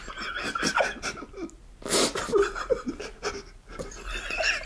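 Soft, breathy laughter from two men, coming in short irregular breaths and chuckles.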